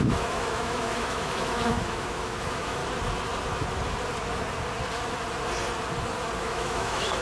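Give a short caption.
Buckfast honeybees buzzing at the hive entrance: a steady hum of many bees flying in and out.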